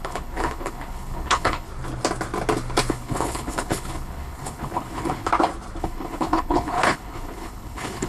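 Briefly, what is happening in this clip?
Cardboard model box and plastic miniature sprues being handled: scattered rustling and scraping with sharp clicks as the box is opened and the plastic frames are slid out.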